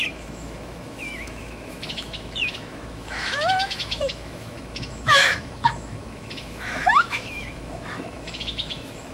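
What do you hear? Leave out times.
Eastern bluebirds calling in agitation around a just-fledged chick: a series of short chirps, chattering notes and rising calls.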